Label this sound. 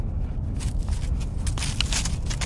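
dog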